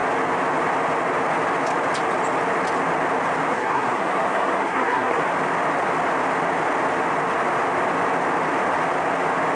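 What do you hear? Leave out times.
Jet airliner cabin noise at cruise: the steady roar of engines and rushing air heard inside the passenger cabin.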